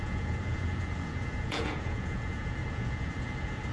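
Road bike rolling slowly under hard pedalling, with a steady tyre and drivetrain noise and one sharp metallic snap just under two seconds in: the chain skipping over the teeth of a worn cassette under load.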